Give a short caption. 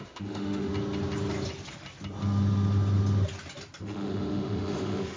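Washing machine starting its wash.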